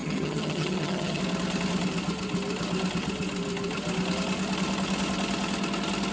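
Singer 15-91 sewing machine running at a steady speed and stitching through denim: an even motor hum under a fast, regular ticking of the needle and feed. It spins up right at the start.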